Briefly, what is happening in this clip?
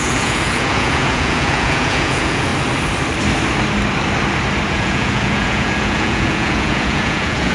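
Steady traffic noise from buses and cars.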